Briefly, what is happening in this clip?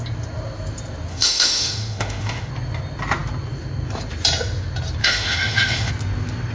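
Kitchen utensil clatter.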